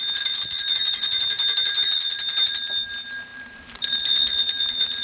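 Small brass ship's bell rung rapidly by hand, a fast continuous ringing in two long runs with a break of about a second just past the middle.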